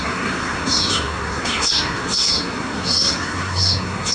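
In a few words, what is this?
house sparrow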